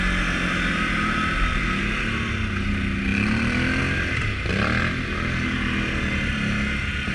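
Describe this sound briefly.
ATV engine running under a rider on a rough dirt trail, its pitch rising and falling again and again as the throttle is worked, with a few knocks and rattles from the machine over the bumps.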